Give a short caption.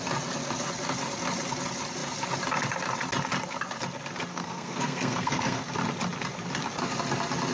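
Meat grinder running, crunching crumbly green balls to powder with dense crackling and clicking.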